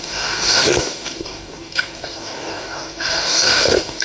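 Spoonfuls of noodle soup being slurped, twice: once about a second in and again near the end, with soft chewing between.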